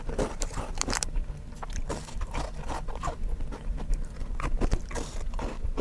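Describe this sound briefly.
Close-miked biting and chewing of a thin piece of chocolate: an irregular run of small crisp snaps and wet mouth clicks.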